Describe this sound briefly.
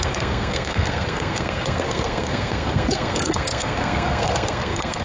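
Thin metal wire pot supports clicking and ticking against each other and against the metal stove can as they are fitted into it one by one: light, irregular clicks.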